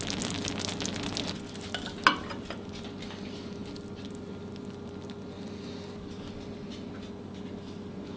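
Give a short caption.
Silicone spatula stirring a milky mixture in a glass bowl.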